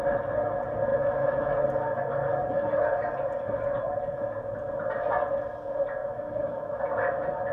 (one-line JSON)
{"title": "Friedelstr., Neukölln, Berlin - wastewater flow in tube", "date": "2014-08-24 13:55:00", "description": "Friedelstr. Berlin, ongoing construction site, iron wastewater tubes temporarily moved over ground, flow recorded with DIY contact mics.", "latitude": "52.49", "longitude": "13.43", "altitude": "43", "timezone": "Europe/Berlin"}